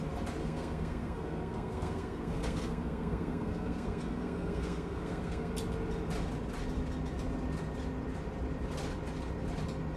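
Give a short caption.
Transbus Trident double-decker bus heard from inside on the upper deck: a steady rumble from the engine and running gear, its pitch rising and falling as the bus changes speed. Rattles and knocks from the body and fittings run through it.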